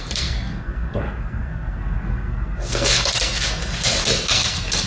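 Siberian husky's claws clicking and scrabbling on a laminate floor as the dog moves about quickly, a dense run of clicks from about three seconds in lasting roughly two seconds, with a few single clicks near the start.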